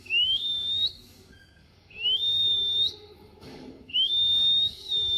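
Alexandrine parakeet whistling three times. Each whistle is about a second long, slides up and then holds one high note, ending with a short upward flick.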